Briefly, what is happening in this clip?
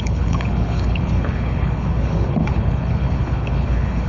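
Water dripping and splashing in a shallow plastic water table as a toddler dips plastic toys and lifts them out, with a few sharp splashes or clicks against a steady low background noise.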